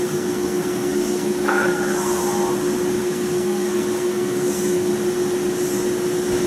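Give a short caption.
Hankyu 7000-series electric train standing at the platform, its onboard equipment giving a steady hum.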